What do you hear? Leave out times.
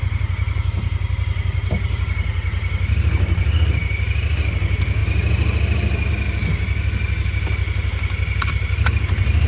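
Honda Pioneer 1000-5 side-by-side's parallel-twin engine running under way, a steady low drone with a few short knocks and rattles from the cab.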